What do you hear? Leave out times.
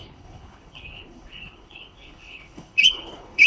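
Caged female silver-eared mesia giving short, sharp chirping calls in bursts.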